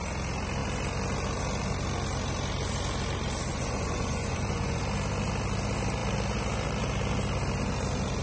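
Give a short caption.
Massey Ferguson 240 tractor's three-cylinder diesel engine running steadily under heavy load, pulling an overloaded sugarcane trolley.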